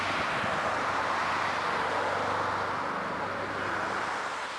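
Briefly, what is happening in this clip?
Scania 143M 420 truck's V8 diesel pulling away and accelerating, its engine note shifting in steps a few times as it goes through the gears, over steady road and traffic noise.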